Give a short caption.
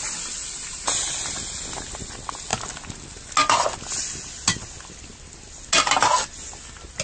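A metal ladle stirring a simmering curry in a steel kadai, over a faint steady sizzling hiss.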